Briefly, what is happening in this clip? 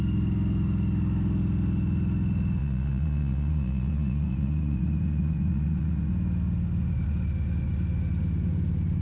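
Harley-Davidson V-Rod's liquid-cooled V-twin accelerating.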